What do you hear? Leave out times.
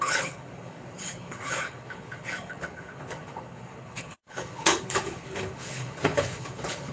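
Metal spatula and spoon scraping and clinking against a flat iron griddle (tawa) as slices of bread are toasted and turned: a run of short scrapes and taps, a few of them ringing briefly.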